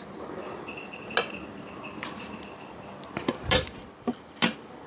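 A metal spoon clinking and knocking against a ceramic plate: a few scattered sharp clicks, the two loudest near the end.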